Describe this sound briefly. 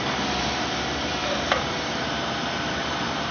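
Bobcat 323J compact excavator's Kubota D722 three-cylinder diesel engine running steadily, with a few brief knocks from the machine.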